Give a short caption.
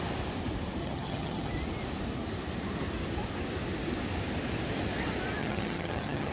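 Pacific Ocean surf breaking and washing up a sandy beach.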